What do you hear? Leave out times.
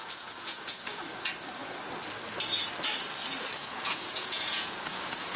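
Korean jeon (savoury pancakes) sizzling as they fry in oil, a steady hiss with a few brief sharp noises over it.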